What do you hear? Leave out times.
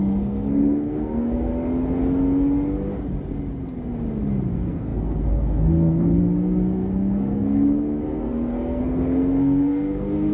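Porsche Boxster S flat-six with a modified exhaust, driven hard on a track lap.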